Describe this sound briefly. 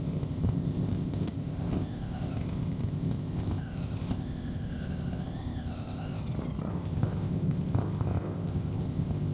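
Motorcycle engine running with a steady low rumble, with other motorcycles close by.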